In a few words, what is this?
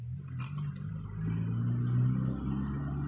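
piston ring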